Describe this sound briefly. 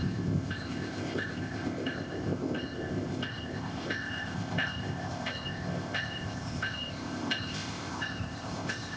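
Railroad grade-crossing bell ringing with quick repeated strikes while a freight train's diesel locomotives approach.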